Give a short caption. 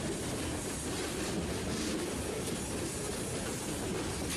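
Covered hopper cars of a sand train rolling steadily past close by: a continuous rumble of steel wheels on rail with clickety-clack over the rail joints and a few brief, faint wheel squeals.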